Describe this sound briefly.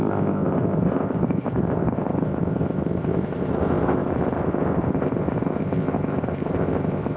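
Steady wind rush on the microphone mixed with the running noise of the road vehicle carrying it, at a constant cruising speed.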